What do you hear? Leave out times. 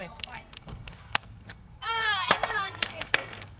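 Skateboard on asphalt: wheels rolling with a low rumble and a series of sharp clacks from the board.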